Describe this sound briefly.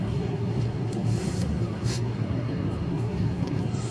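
An X-Acto knife blade drawn lightly along a steel ruler across heavy cardstock.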